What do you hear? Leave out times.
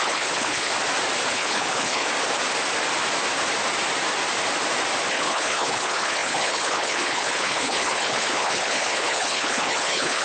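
A twin waterfall plunging from a rock ledge into a pool gives a steady, even rushing hiss with no breaks.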